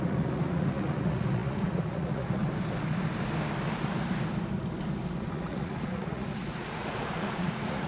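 Distant jet noise of a Cessna Citation CJ3+ business jet climbing away after takeoff: a steady low rush from its twin Williams FJ44 turbofans, slowly fading.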